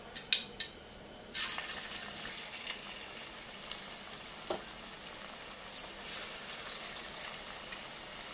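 Pakora batter deep-frying in hot oil in a steel kadai, a steady sizzle that starts about one and a half seconds in as the fritters go into the oil. A few light clicks come before it.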